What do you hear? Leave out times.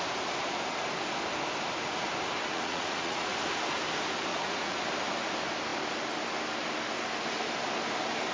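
Ocean surf breaking and washing onto a rocky shore, a steady rushing wash with no separate crashes standing out.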